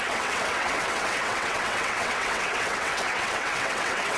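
Audience applauding: dense, steady clapping from a full house, joined by the cast on stage.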